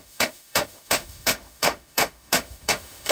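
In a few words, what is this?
knocking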